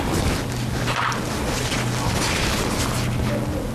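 Cotton quilting fabric being handled and smoothed by hand on a table: a few soft knocks and taps in the first second or so, then a longer rustle of cloth around the middle, over a faint steady low hum.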